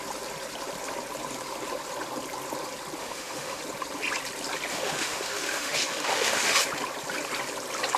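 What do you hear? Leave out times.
Shallow river water running and trickling steadily.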